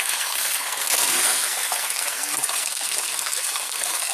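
Shallow stream water trickling and running steadily over rocks, with one short sharp sound about a second in.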